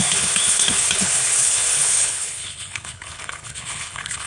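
Gram-flour batter dropping through a slotted ladle into hot oil, sizzling and crackling as the boondi fry. The sizzle fades after about two and a half seconds, leaving faint scattered clicks.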